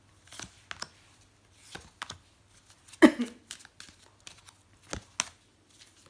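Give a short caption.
Oracle cards being shuffled and handled: scattered soft flicks and clicks of card against card.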